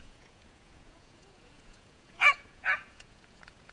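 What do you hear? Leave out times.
Dog barking.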